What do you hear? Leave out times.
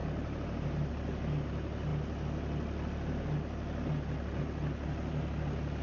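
UTB 445 four-wheel-drive tractor's diesel engine running steadily.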